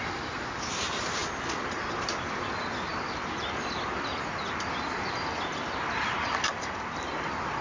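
Outdoor lakeside ambience with faint birdsong over a steady background hiss. A brief rush of noise comes about a second in, and a single sharp click, the loudest sound, comes near the end.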